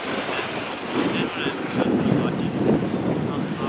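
Wind buffeting the microphone, an uneven rumble that rises and falls in gusts.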